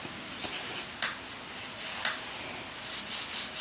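Fingers rubbing castor oil into short curly hair and scalp: a faint, scratchy rustle of quick strokes, busiest near the end, with two faint ticks in the middle.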